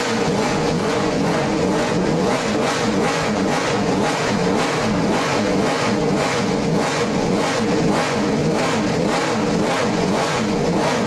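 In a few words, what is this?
racing engine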